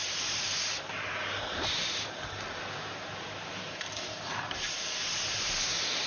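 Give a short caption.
Canister vacuum cleaner running.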